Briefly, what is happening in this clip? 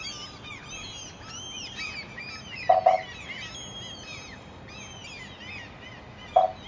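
Songbirds chirping and singing.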